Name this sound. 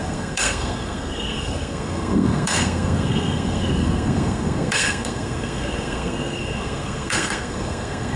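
utensil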